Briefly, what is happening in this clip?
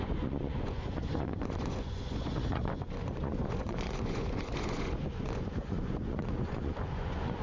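Loud, steady wind rushing over the microphone of a camera carried on a road bike riding at race speed.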